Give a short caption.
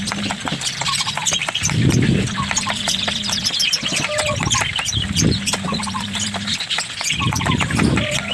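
Kitchen knife slicing shallots on a wooden cutting board: a rapid, uneven run of light taps as the blade meets the board with each cut.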